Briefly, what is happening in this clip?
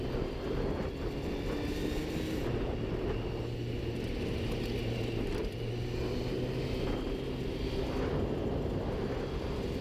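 Kawasaki Z1000 motorcycle's inline-four engine under way.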